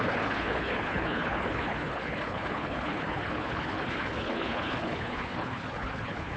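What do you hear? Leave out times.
Road traffic: cars driving past close by, with engine and tyre noise.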